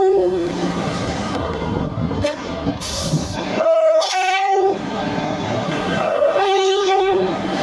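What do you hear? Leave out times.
Two-tone horns of British locomotives sounding again and again in short blasts, high note and low note alternating, clip after clip with abrupt cuts between them.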